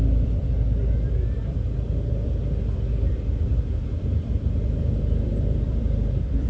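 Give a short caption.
Steady low rumble of a moving coach, engine and road noise heard from inside the passenger cabin.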